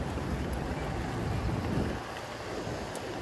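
Wind rushing over the microphone of a camera on a moving bicycle, a steady low rumble that eases a little about halfway through.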